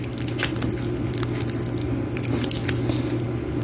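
Small clear plastic bag crinkling in scattered brief crackles as fingers pick at its taped seal, which will not peel open. A low steady hum runs underneath.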